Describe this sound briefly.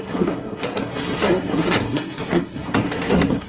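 Irregular knocks, bumps and rustling of someone moving about and handling things inside a wooden boat hull.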